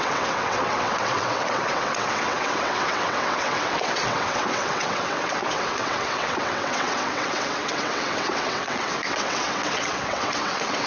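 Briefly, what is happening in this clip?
Footsteps of someone walking on a paved city street, as scattered light clicks over a steady hum of distant city traffic.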